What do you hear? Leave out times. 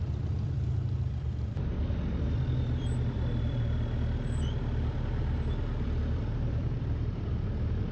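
Long-tail boat engine running steadily under way, a loud, even low drone.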